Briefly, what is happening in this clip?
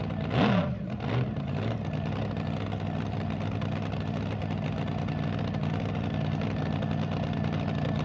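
Several drag boat engines idling loudly at the starting line, a steady lumpy rumble, with short throttle blips about half a dozen times, each rev rising and dropping straight back.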